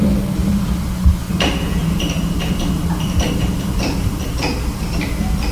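A clock ticking at about three ticks a second, starting with a sharper click about one and a half seconds in, over a low steady hum.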